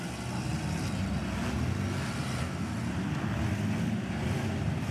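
Many minivan engines running and revving at once in a demolition derby, a loud steady din with engine notes rising and falling.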